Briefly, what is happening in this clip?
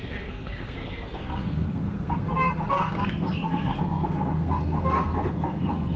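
Chickens clucking.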